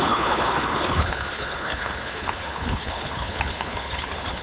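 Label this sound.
traffic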